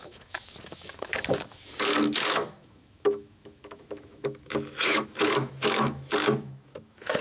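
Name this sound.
cordless drill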